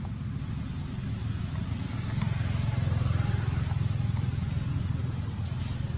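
A low motor rumble that swells about two seconds in and then eases off, with a few faint clicks over it.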